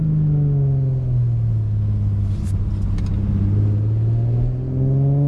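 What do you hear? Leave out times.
Infiniti G37's 3.7-litre V6 with an ISR aftermarket exhaust, heard from inside the cabin while driving.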